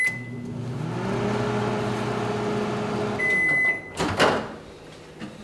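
Countertop microwave oven: a short keypad beep, then the oven running with a steady hum for about three seconds, a second beep as it stops, and a clunk of the door being opened about four seconds in.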